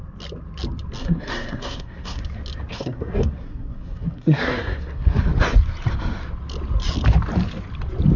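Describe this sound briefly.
Fishing reel working against a hooked fish: a rapid, irregular run of mechanical clicks and gear ratcheting, with occasional low knocks.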